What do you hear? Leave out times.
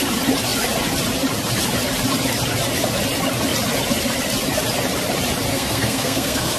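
Mountain valley stream flowing steadily, a continuous even burble of running water.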